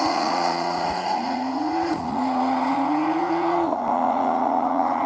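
Sports car engine accelerating hard, its pitch climbing and then dropping sharply at two gear changes, about two and three and a half seconds in, before settling into a steadier run. A steady rushing noise of the car at speed runs underneath.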